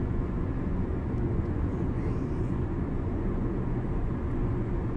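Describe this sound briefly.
Steady engine and road noise heard inside the cabin of a 2015 Kia Rio hatchback cruising on a highway, its engine freshly overhauled. It is a low, even rumble with no knocks or changes.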